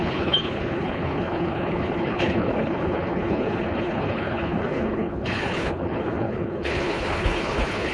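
Philips DP-70 70mm film projector running, a steady mechanical whirr with a constant hum.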